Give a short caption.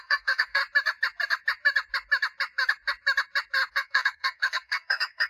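Female chukar partridge giving her mating call.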